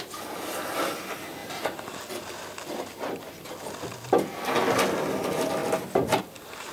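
A plywood centreplate case side being handled and set in place against wooden ledgers in a dinghy hull: small knocks and scraping of wood on wood, with a louder stretch of rubbing for about two seconds near the middle that starts and ends with a sharp knock.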